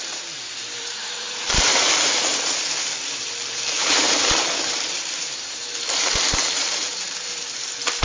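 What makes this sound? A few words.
vacuum cleaner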